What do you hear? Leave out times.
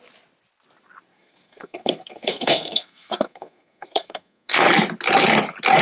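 Plastic lid clicking and clattering into place on a food processor bowl.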